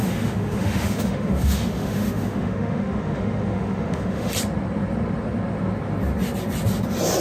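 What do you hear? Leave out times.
Repeated rubbing and scrubbing strokes from household cleaning over a steady low hum.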